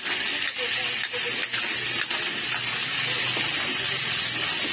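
Meat stir-frying in a hot wok, a steady sizzling hiss, with the metal spatula scraping and knocking against the wok about once or twice a second.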